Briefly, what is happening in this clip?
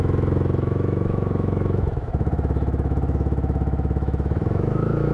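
Yamaha R15's single-cylinder engine running at low revs through an aftermarket exhaust, with an even, steady pulse.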